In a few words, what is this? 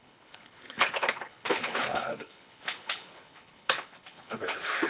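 lighter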